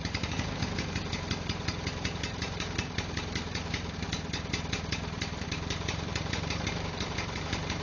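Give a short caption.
Two-stroke engine running with a regular popping beat at low revs.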